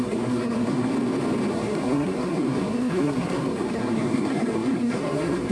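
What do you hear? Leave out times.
Steady mechanical running noise of a machine, changing abruptly several times.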